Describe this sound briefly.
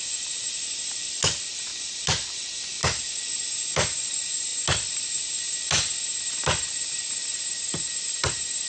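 Machete chopping into the base of a green bamboo culm.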